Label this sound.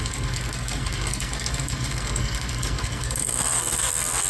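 bicycle drivetrain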